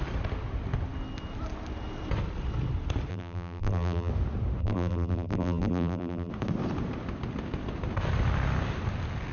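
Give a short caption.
Fireworks display.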